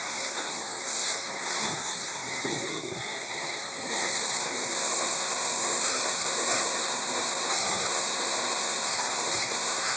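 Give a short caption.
Rushing water of the R/V Roger Revelle's bow wave as the ship moves through open sea, with wind buffeting the microphone: a steady rush that swells and eases slightly.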